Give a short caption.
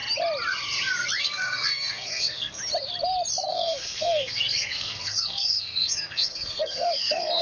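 A dense chorus of many songbirds singing and chirping at once.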